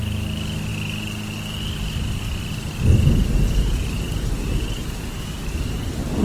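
Night-time ambience: a high chirping call, probably frogs, repeated about twice a second. Under it is a low, steady droning hum that stops about two and a half seconds in, then a low rumble about three seconds in.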